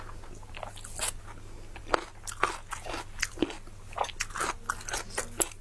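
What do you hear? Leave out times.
Close-miked chewing of sauce-coated dumplings: wet smacking and clicking mouth sounds.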